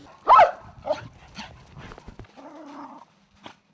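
A dog barks, loudest once about half a second in, followed by a few softer barks and a short drawn-out one.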